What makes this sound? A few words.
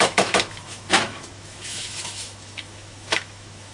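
kitchen handling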